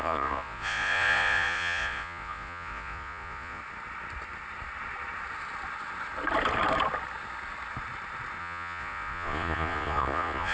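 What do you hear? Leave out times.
Scuba diver breathing through a regulator underwater.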